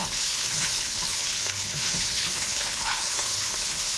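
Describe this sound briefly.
Food stir-frying in a large, very hot pan: a steady sizzling hiss, with occasional scrapes and clicks of the stirring utensil against the pan.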